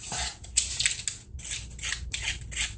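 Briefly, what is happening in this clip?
Small plastic spoon stirring and scraping a powder-and-water candy mix in a plastic tray compartment, in quick, uneven scratchy strokes.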